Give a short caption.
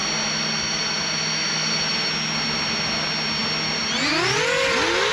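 DJI FPV quadcopter's four motors and Gemfan Hurricane 5536 three-blade props spinning with a steady high whine.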